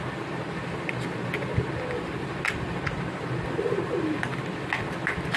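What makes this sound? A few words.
cardboard box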